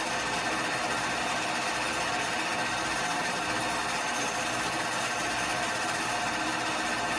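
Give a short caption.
Keystone K-502 8mm movie projector running steadily, its motor and film transport making a continuous mechanical sound, picked up by a phone's microphone.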